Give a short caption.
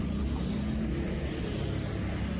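City street traffic.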